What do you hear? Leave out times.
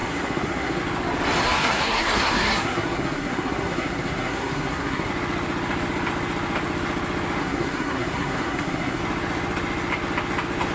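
Small stationary engine running steadily, driving a concrete mixer and block-making machine.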